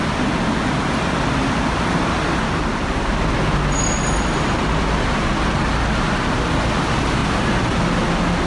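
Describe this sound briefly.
Diesel engine of a Hino city bus idling at the stop, a steady low rumble mixed with the hiss of traffic.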